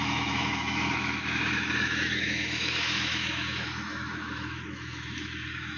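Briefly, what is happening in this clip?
Sonalika DI-50 RX Supreme tractor's diesel engine running steadily under load while pulling a rotary tiller through field stubble. It grows slowly fainter as the tractor moves away.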